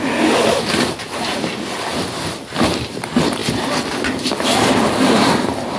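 Chickens clucking softly in a coop, with rustling in the straw and a few sharp clicks.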